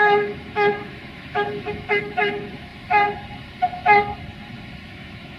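Air horn of a Romanian 060-DA1 (LDE2100) diesel-electric locomotive sounded in a rapid, playful series of about nine short toots of one pitch over some four seconds, the last one the loudest.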